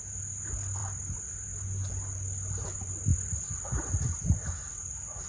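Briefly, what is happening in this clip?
Insects droning steadily in a high-pitched, unbroken chorus. Scattered faint clicks and low knocks come through.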